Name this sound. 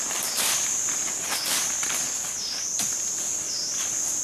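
insects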